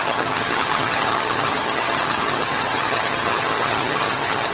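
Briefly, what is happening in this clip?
Skybolt biplane's engine being started with the mixture rich and the throttle closed.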